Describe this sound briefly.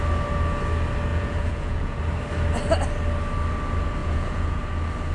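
Boat engine running steadily at cruising speed.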